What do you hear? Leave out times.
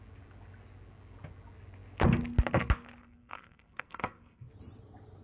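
Small decorative vase cracking and breaking under a slowly rolling car tyre.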